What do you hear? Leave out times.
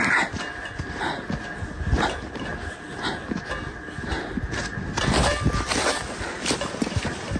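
Footsteps of a hiker walking over dry, tussocky ground.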